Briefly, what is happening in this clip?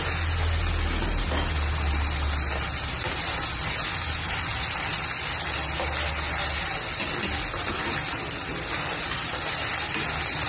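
Minced garlic frying in oil in a nonstick pan, stirred with a wooden spatula that knocks and scrapes against the pan.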